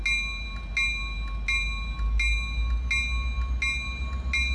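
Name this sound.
train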